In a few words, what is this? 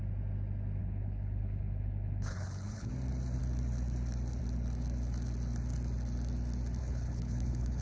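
arc welding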